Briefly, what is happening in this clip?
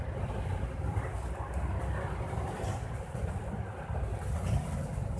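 Inside a MAN Lion's City double-deck bus under way: steady low rumble of the diesel engine and drivetrain, with tyre noise from the wet road and occasional faint ticks and rattles.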